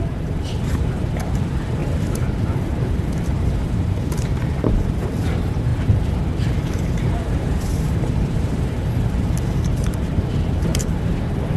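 Steady low room rumble picked up by the lectern microphone, with scattered faint clicks of laptop keys as terminal commands are typed.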